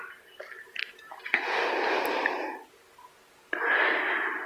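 A singer breathing between lines: two audible breaths of about a second each, with a few small mouth clicks before the first.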